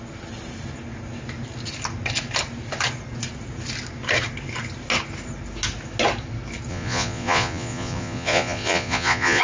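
Irregular sharp clicks and cracks of a metal spoon scraping the inside of a raw swimming crab's top shell, with the shell crackling. The clicks come more often toward the end.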